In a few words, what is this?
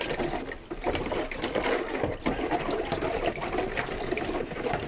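pouring liquid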